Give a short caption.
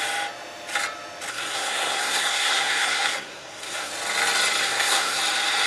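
Turning tool cutting a spinning Golden Cypress blank on a Record Power Coronet Herald wood lathe.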